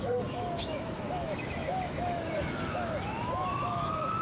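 Police sirens: a run of short rising-and-falling yelps, about three a second, then a long wail that climbs from about three seconds in.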